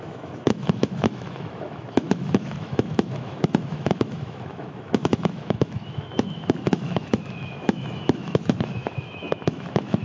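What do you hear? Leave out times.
Large starmine, a rapid-fire barrage of aerial firework shells, going off continuously: dense overlapping launch thumps and burst bangs with deep booms.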